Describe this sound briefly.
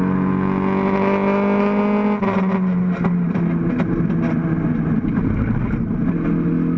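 Mk1 Toyota MR2 race car's four-cylinder engine heard from inside the stripped cabin under hard acceleration, its pitch climbing steadily.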